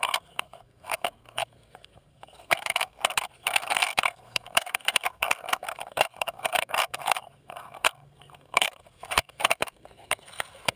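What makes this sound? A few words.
bicycle pump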